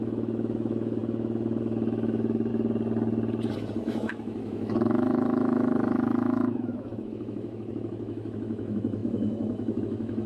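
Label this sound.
motorcycle engine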